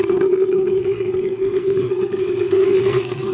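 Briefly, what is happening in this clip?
Small motorcycle engine running at low, fairly steady revs while the bike is ridden slowly through tight turns.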